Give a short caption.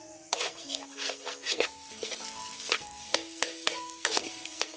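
Metal ladle scraping and clinking against a wok as fried rice is stirred and tossed, with the rice sizzling in the pan.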